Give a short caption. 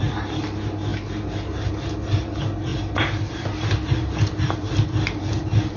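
Wooden rolling pin rolling over a stack of thin samosa pastry sheets on a granite counter: a soft rumbling rub with light knocks.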